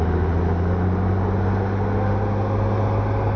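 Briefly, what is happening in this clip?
Heavy diesel engine of earthmoving machinery running hard.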